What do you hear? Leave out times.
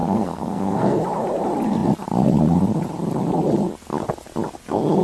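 Stomach growling: long gurgling rumbles that waver up and down in pitch, broken by a few short pauses.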